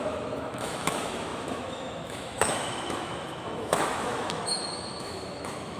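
Badminton doubles rally in an echoing hall: sharp racket strikes on the shuttlecock about every one and a half seconds, with a few quicker hits and high shoe squeaks on the court mat in the second half.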